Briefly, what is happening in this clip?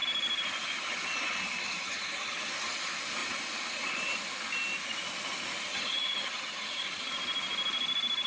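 Glider cockpit in flight: steady airflow hiss with a thin, high tone that wanders slightly in pitch throughout.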